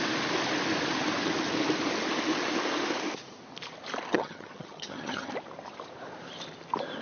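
Stream water trickling and splashing steadily over a small beaver dam of sticks and brambles, cutting off abruptly about three and a half seconds in. After that comes a much quieter stretch with a few soft footfalls of wellington boots on a wet, grassy path.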